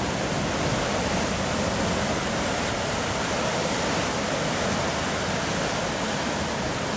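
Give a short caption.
Sea surf breaking and churning over rocky shore boulders, a loud, steady rush of water with no distinct single crashes.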